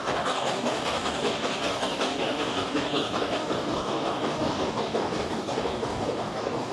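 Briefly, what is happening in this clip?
Beyer-Garratt steam locomotive 6029 departing: steam hissing loudly from its cylinder drain cocks.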